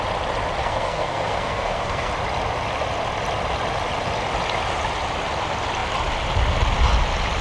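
Steady rush of water spilling over a swimming pool's tiled overflow edge into its gutter. A low rumble joins in near the end.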